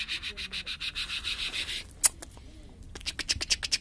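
Fast, even scratching strokes, like fingers scratching through fur. They pause shortly after the halfway mark, where one sharp click is the loudest sound, and resume near the end.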